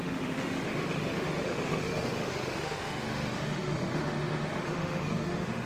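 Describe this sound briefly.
Slow car traffic passing close by on a narrow street: a steady hum of engines running at low speed.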